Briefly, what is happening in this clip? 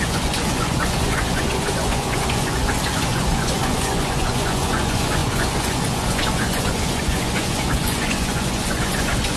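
Steady rain, with individual drops splashing close by as scattered sharp taps.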